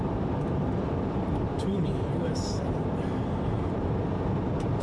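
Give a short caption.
Steady road and engine noise heard inside a car's cabin while it cruises at highway speed, with a faint low hum underneath.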